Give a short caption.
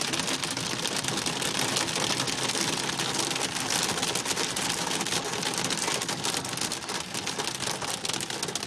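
Heavy rain hitting a car's roof and windshield, heard from inside the car: a steady, dense patter of drops.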